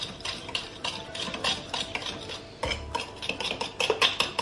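A metal fork stirring and mashing a runny banana-and-egg batter in a glass bowl: quick, uneven clicks and taps of the fork against the glass over a wet stirring sound.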